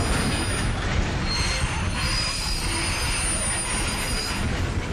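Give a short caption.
Train running on the rails.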